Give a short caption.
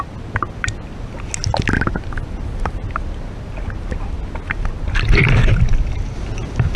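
Water sloshing and splashing right at a waterproof camera held at the lake surface, with scattered small clicks and knocks.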